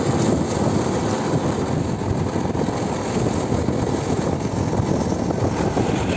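Wind buffeting the microphone: a steady, rough rushing noise with no clear pitch and no breaks.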